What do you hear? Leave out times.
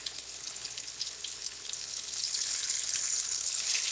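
Egg-dipped beef shami kababs shallow-frying in oil in a nonstick pan, a steady sizzle.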